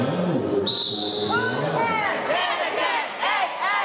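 A short, steady, high tone sounds about a second in. It is followed by a small dog barking rapidly and repeatedly in high-pitched yaps, over the murmur of a crowded hall.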